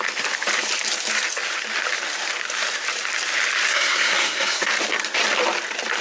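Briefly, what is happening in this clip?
Mountain bike riding over rough slickrock: a steady rushing noise broken by frequent rattles and knocks from the bike jolting over the rock.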